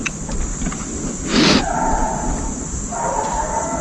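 Hounds baying in the distance: two drawn-out bays, the second running to the end. About one and a half seconds in, a short loud burst of hiss comes before them, over a steady high hiss.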